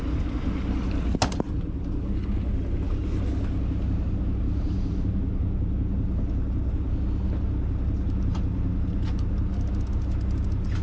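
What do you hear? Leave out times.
A party fishing boat's engine running steadily, a low rumble.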